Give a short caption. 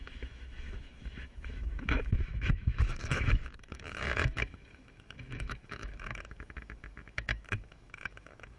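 Camera handling noise: irregular knocks, scrapes and rumble as the camera is carried and jostled about.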